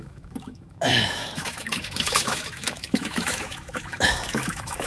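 Water splashing and trickling in a bass boat's livewell as a hand reaches into it, starting suddenly about a second in, with a few knocks mixed in.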